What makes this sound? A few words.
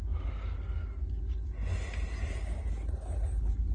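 breathing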